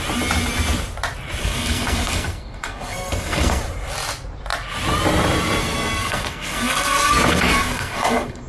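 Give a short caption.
Toy radio-controlled excavator's small electric motors whining up and down in pitch as the boom, bucket and tracks move, with sharp clicks and knocks of the plastic machine and the toys it strikes.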